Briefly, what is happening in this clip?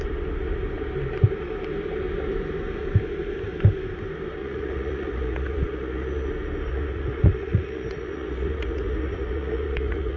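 Diesel engines running steadily.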